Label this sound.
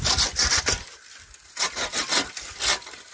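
hand saw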